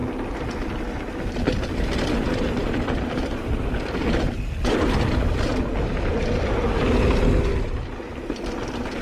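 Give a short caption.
Mountain bike riding fast along a dirt singletrack: wind buffeting the camera microphone, knobby tyres rolling over dirt, and the bike rattling and knocking over bumps.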